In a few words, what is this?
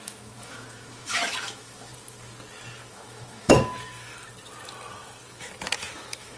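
espresso machine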